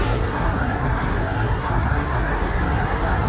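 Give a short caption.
Steady car-cabin noise while driving.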